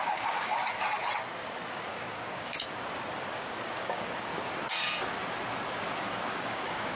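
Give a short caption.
A long metal spoon stirring coffee in a metal camping mug.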